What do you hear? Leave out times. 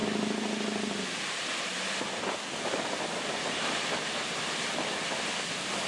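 Steady rushing of a waterfall and its spray against the bow of a tour boat, with wind buffeting the microphone.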